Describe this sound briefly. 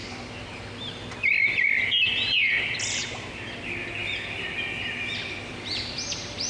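A bird singing.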